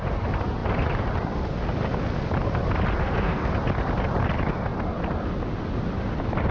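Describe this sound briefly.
Steady wind noise buffeting the camera microphone on an electric scooter riding at speed, a dense rumbling rush with no clear motor tone.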